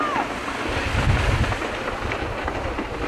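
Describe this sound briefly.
Wind buffeting the microphone over the wash of the sea.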